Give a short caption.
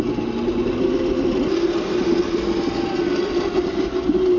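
Electric drift cart's motor whining steadily as it drives over a tiled floor, its pitch rising and falling with speed.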